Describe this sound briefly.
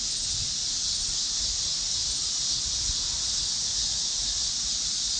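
Steady, high-pitched insect chorus, crickets or similar, with an uneven low rumble of wind on the microphone.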